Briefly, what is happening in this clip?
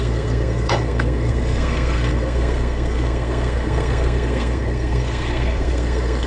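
Beaten egg sizzling steadily in an oiled square rolled-omelette pan.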